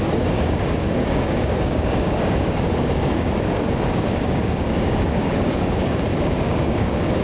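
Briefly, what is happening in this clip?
Harley-Davidson motorcycle cruising at steady speed: constant wind rush on the bike-mounted camera with engine and road noise beneath, unchanging throughout.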